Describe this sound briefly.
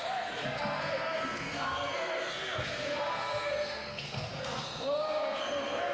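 Live basketball game on a hardwood gym floor: the ball bouncing on the dribble and sneakers squeaking in short, repeated chirps, with players' and coaches' voices echoing in a large hall.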